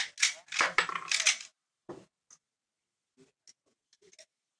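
A quick run of loud clattering knocks and clinks in the first two seconds, then a few faint scattered clicks.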